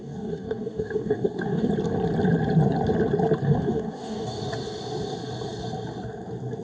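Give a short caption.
Underwater recording of a scuba diver breathing through a regulator.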